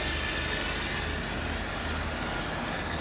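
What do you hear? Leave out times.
Large diesel truck engines idling close by over steady highway traffic noise.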